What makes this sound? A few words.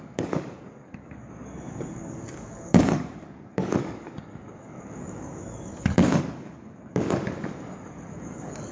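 fireworks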